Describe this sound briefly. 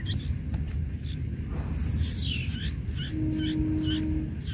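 Red-vented bulbul nestlings begging for food.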